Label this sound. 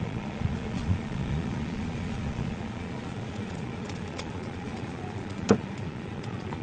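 washing meat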